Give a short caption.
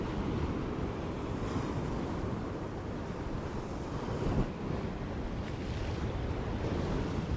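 Sea waves surging and washing against a rocky shore, with wind buffeting the microphone.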